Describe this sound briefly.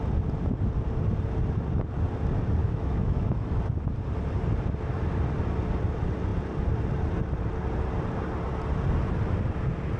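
Steady wind buffeting the microphone over the low rumble of a moving vehicle, with a faint steady hum underneath.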